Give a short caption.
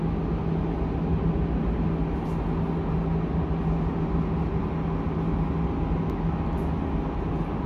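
Light-rail tram running along street track, heard from the driver's cab: a steady low motor hum over the rumble of wheels on rail.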